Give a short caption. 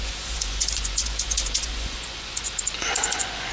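Typing on a computer keyboard: faint, irregular keystroke clicks, some in quick runs.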